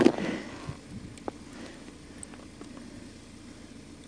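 Rustling and crunching handling noise from gloved hands and clothing working a set line over an ice hole, fading out within the first second. After that, only a faint hiss with a few scattered small clicks.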